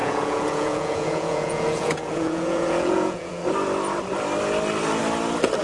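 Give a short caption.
Ferrari 308 GT4's V8 engine at racing speed, heard from inside the car.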